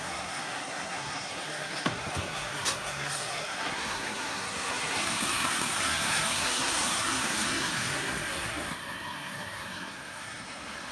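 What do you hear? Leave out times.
Autocar ACX garbage truck with a New Way Roto Pac automated side-loader body working curbside carts: the engine speeds up and settles again as the hydraulic arm lifts, dumps and sets down a cart, with sharp knocks and an air-brake hiss.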